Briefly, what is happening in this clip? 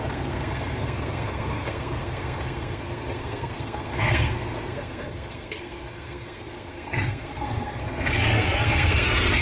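Heavy diesel construction machinery running under changing load.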